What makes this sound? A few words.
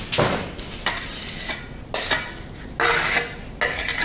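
plastering trowel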